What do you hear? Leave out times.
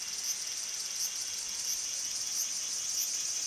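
Cicadas singing in a loud, continuous, high-pitched chorus.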